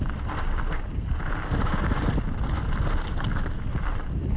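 Wind rushing over a helmet camera's microphone, mixed with the rumble of mountain-bike tyres rolling fast over a loose gravel trail and a few clicks of stones and bike rattle.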